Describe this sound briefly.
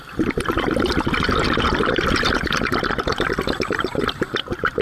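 Scuba diver breathing through a regulator underwater.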